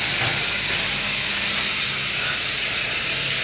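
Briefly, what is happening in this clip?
Steady hiss with a faint low hum underneath.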